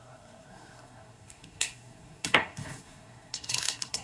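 Sharp plastic clicks from handling brush pens at a painting table: one just under two seconds in, a louder one at about two and a half seconds, and a quick rattle of clicks near the end.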